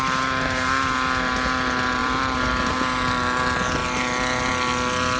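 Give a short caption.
Off-road race buggy's engine running at a steady high speed, heard from a vehicle pacing alongside, with road and wind noise.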